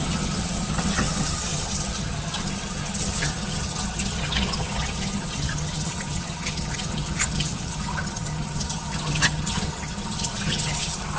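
A knife cutting through the head of a golden eye snapper (kinmedai) on a wooden cutting board, with a few sharp clicks and crunches through bone. Behind it is a steady rush like running water.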